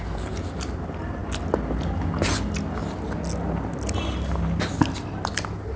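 Close-miked eating: irregular wet chewing and lip smacks from people eating rice and spicy chicken curry by hand, with many short sharp clicks.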